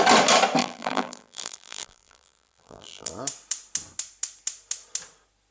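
Gas hob burner igniter clicking rapidly and evenly, about four or five clicks a second for some two seconds, as the burner is lit under the pan. A man's voice is heard before it.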